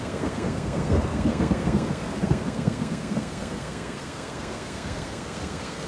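Sea surf washing over a shingle beach: a crackling hiss of pebbles over a low rumble, loudest in the first few seconds and then easing.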